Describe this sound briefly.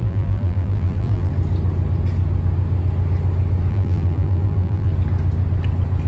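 Bulk carrier moving slowly through a canal lock at close range: a steady low rumble from the ship's engine and machinery.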